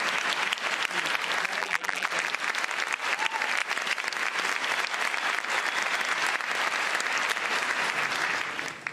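Audience applauding, a dense patter of many hands clapping that dies away about nine seconds in.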